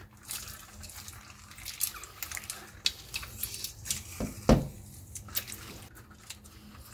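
Rubber-gloved hands working a raw octopus in a stainless steel colander, turning its head inside out to pull out the innards: wet, slippery handling noises and scattered small clicks, with one louder knock about four and a half seconds in.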